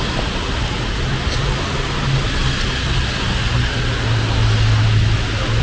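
Steady low rumble of street traffic, swelling slightly about four seconds in.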